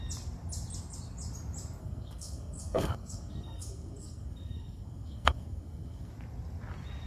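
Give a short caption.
Green onions swished in a plastic basin of water.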